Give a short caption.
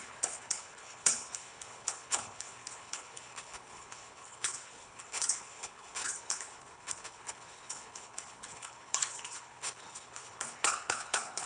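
Fork mashing ripe bananas in a stainless steel bowl.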